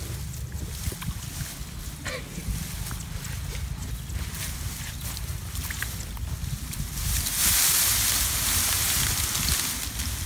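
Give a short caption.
Hands groping through thick mud and shallow water, squelching and sloshing as they feel for fish.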